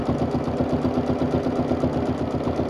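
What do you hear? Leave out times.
Domestic sewing machine starting up and stitching at a steady, fast, even rhythm during free-motion ruler quilting.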